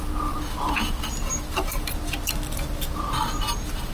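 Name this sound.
screwdriver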